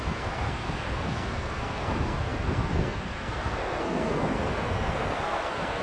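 Steady rush of white-water river rapids and cascading waterfalls, with wind buffeting the microphone; the low buffeting eases about three and a half seconds in while the water noise carries on.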